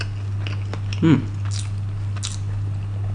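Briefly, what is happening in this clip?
Close-up chewing and biting of crispy fried chicken: irregular crisp crunches and mouth sounds over a steady low hum.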